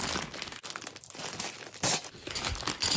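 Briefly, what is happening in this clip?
Thin clear plastic bag crinkling and rustling in the hands as it is opened and the green plastic spiral track pieces are taken out, in bursts with short quiet gaps between them.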